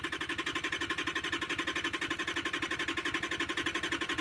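Off-road 4x4's diesel engine idling steadily with a rapid, even beat, just restarted and running on diesel fed straight from the tank with the fuel filter bypassed.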